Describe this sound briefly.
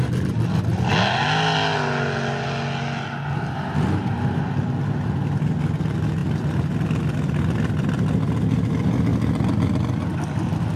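Blown big-block 540 V8 running on alcohol with a 14-71 supercharger, revving hard.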